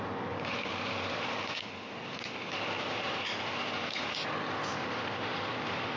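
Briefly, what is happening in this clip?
Wooden spatula stirring and tossing pasta and sauce in a pan, scraping and knocking against the pan several times over a steady hiss from the cooking.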